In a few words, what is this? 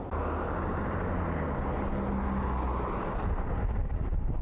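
airplane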